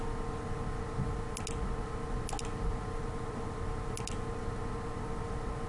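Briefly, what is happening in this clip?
Computer mouse clicks: six quick double clicks at irregular intervals, over a faint steady hum.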